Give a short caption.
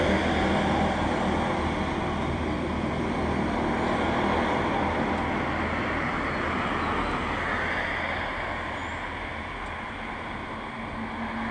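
Road traffic: vehicles pass on the road.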